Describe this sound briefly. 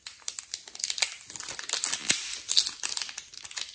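Thin clear plastic bags crinkling and crackling in irregular bursts as soft modeling clay is squeezed and peeled out of them, with a few sharp clicks.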